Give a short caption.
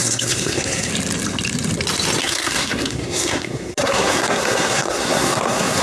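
Breadcrumb-coated chicken pieces deep-frying in hot oil in a kadai: a steady, loud sizzle with many sharp crackles and pops.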